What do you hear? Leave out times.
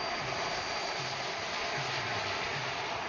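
A radio-controlled model jet's turbine engine running: a steady high whine over a rushing exhaust noise.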